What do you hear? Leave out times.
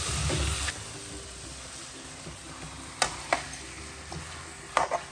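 Onion and spice masala sizzling in a metal pan as it is stirred with a spoon, the frying hiss coming and going in long stretches.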